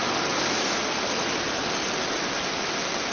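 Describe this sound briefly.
Steady cabin noise of a Cessna 172SP on final approach with full flaps: an even rush of airflow over the engine's drone, with no change in power.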